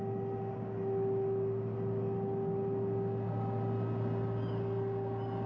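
Diesel walk-behind street litter-vacuum cleaner running with a steady drone, a single held tone over a deeper hum, growing a little louder about half a second in as the machine comes closer.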